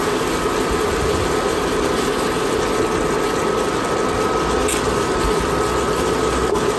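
Sauce bubbling and sizzling under pork and mushrooms in a cast iron skillet on high heat as it reduces, over the steady hum of an induction cooktop. A single sharp knock about six and a half seconds in.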